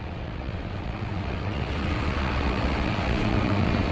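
Steady background rumble and hiss, like traffic noise, growing a little louder toward the end.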